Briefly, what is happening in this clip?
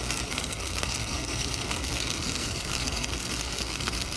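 Stick (SMAW) welding arc on an E7018 electrode, crackling and sizzling steadily without a break as a fill pass is run.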